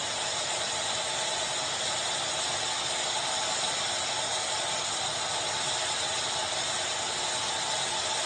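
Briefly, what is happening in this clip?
Muddy floodwater rushing in a fast torrent: a steady rushing noise with no pauses.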